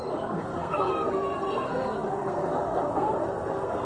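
Background voices of an outdoor gathering, with one high-pitched voice gliding downward for about a second, a little after the start.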